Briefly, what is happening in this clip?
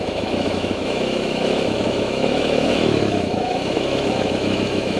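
KTM enduro dirt bike engine running while riding a rocky trail, heard from the rider's helmet camera, the revs rising and falling a little.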